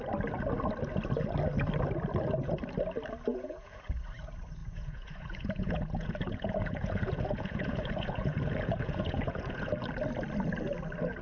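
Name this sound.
air bubbles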